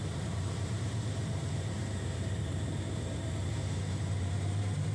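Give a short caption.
Diesel locomotive engine running steadily as it hauls the train.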